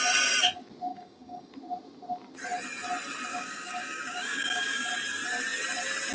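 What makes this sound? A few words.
power drill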